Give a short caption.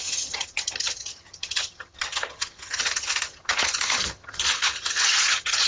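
Laser-printed label release paper being peeled slowly off a lino block, crackling and tearing as it comes away from the dried acrylic gel medium. It comes in irregular spells.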